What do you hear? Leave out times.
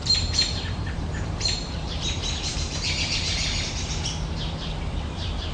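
Small birds chirping.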